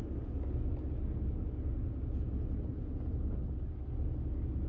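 Boat engine running steadily, a constant low rumble.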